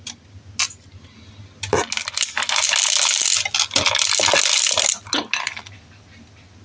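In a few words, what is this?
pouring chocolate drops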